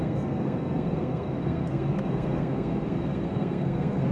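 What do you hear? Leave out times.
Airbus A320's jet engines running at low taxi power, heard from inside the passenger cabin.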